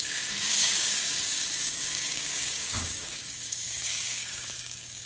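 Hot oil tempering of mustard seeds, dried red chillies and curry leaves sizzling as it is poured onto chutney in two pours, the second starting about two and a half seconds in. The sizzle fades toward the end.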